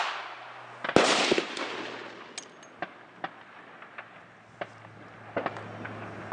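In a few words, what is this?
gunshot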